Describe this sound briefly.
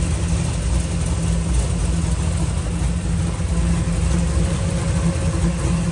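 The 1967 Chevrolet Camaro's freshly rebuilt 350 cubic-inch V8, fitted with headers, idling steadily.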